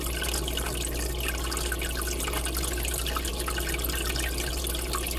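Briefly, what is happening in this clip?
Steady trickling and splashing of water circulating in an aquarium, with a low steady hum underneath.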